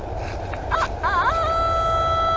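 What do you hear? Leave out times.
Nokta Makro Simplex+ metal detector signalling a buried target as the coil passes over it. It gives a couple of short warbling chirps.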